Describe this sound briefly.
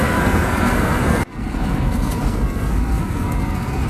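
Car cabin road noise while driving.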